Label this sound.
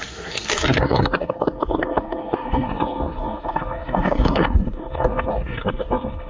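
swimming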